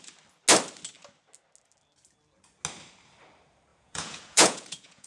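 AR-15 rifle firing single shots at an uneven pace: five reports over about five seconds, the fourth weaker than the rest, each trailing off in a short echo. The rounds come from a magazine kept fully loaded for 11 years, so the shots show it still feeding.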